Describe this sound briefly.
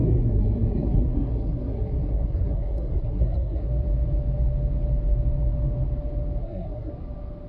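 Car wash air dryer blowers heard from inside the car: a loud, steady rush of air.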